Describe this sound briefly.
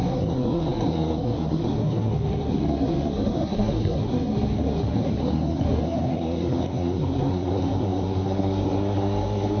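Honda Shadow V-twin motorcycle engine running under way, heard from the rider's seat.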